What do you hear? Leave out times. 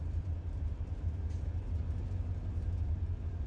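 Interior of a 2001 Orion V transit bus under way: its Detroit Diesel Series 50 EGR inline-four diesel engine runs with a steady low rumble.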